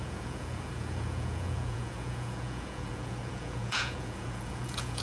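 A steady low rumble, with one sharp snap-like click about four seconds in and a few lighter clicks near the end.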